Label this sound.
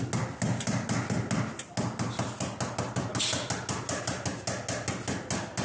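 hammering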